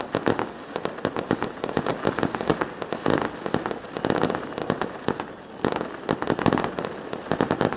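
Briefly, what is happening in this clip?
Fireworks display: a dense, continuous barrage of bangs and crackles, many overlapping with no pause.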